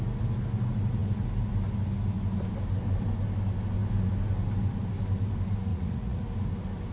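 Car driving along a narrow paved road, heard from inside the cabin: a steady low rumble of engine and tyres that stays even throughout.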